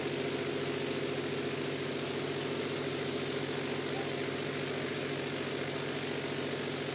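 Zero fighter Model 22's Pratt & Whitney radial engine idling steadily on the ground, a constant, even, pulsing run.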